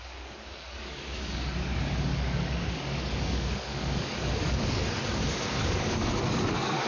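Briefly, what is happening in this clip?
Road traffic passing close by.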